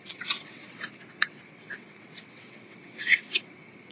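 Small cosmetic products and their packaging being handled: a string of faint, short clicks and rustles, the loudest pair a little after three seconds in.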